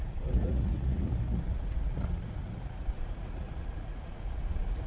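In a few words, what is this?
car engine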